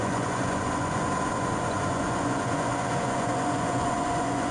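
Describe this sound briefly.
Claas combine harvester and John Deere tractor engines running together as the combine unloads grain into a trailer on the move.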